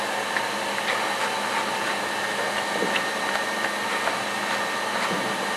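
Steady drone of water-treatment plant machinery with several steady tones in it, and a few faint scrapes and knocks as filter cake is scraped off the plates of a filter press.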